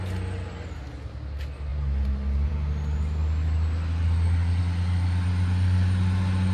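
Kenworth semi truck's diesel engine working hard up a steep climb, a steady low drone that grows louder from about one and a half seconds in as the truck approaches. A faint high whine rises in pitch over the second half.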